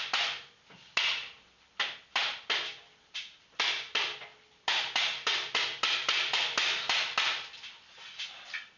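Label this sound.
knocking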